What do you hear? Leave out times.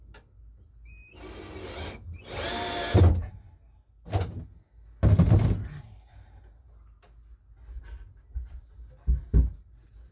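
Power drill driving screws to fasten a shelf bracket to the shed wall, running in several short bursts with its motor whine rising and falling.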